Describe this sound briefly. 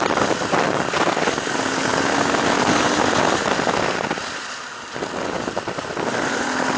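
Off-road motorcycle riding a gravel track, its engine note rising and falling under a noisy rush of wind and tyres on gravel.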